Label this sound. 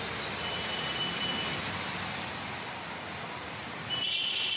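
traffic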